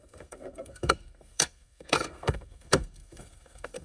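Plastic retaining clips and tabs of a Subaru Crosstrek's center console trim popping loose as the panel is pried up: several sharp clicks and snaps, with rustling of the trim and shift boot between them.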